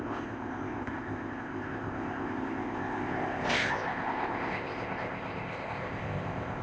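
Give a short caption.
Steady street traffic noise with trolleybuses and trams passing, recorded on a camcorder's built-in microphone.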